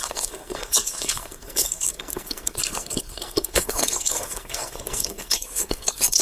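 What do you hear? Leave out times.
Close-up eating sounds of a person gnawing and chewing spicy cured duck leg: frequent, irregular sharp crunches and chewing clicks.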